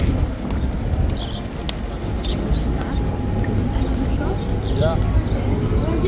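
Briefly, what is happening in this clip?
Busy pedestrian-street ambience: footsteps on paving stones and the murmur of passers-by talking over a steady low rumble.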